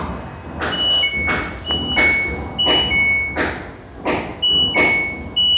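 LG front-load washing machine's error alarm: a two-tone beep, high then low, repeating about once a second, signalling the IE (water inlet) error, meaning the machine is getting no water. Beneath it is a rhythmic whooshing noise.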